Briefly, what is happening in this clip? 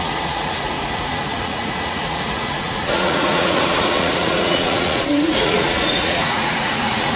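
Jet aircraft engines running on an aircraft carrier's flight deck: a loud steady rush with several high whining tones.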